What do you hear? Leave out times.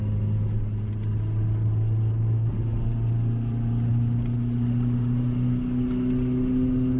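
Renault Clio III RS 197's naturally aspirated 2.0-litre four-cylinder engine heard from inside the cabin, running steadily under way.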